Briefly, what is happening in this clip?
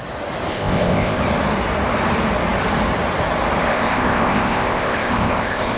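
Class 387 Electrostar electric multiple unit passing close by.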